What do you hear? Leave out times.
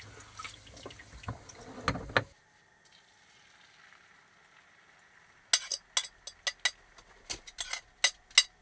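Tap water running into a stainless steel sink while dishes are rinsed, with plastic and wooden items knocking against the sink now and then.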